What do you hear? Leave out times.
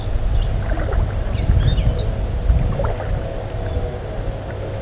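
Wind rumbling on the microphone, uneven and gusting, with a few faint short bird calls now and then.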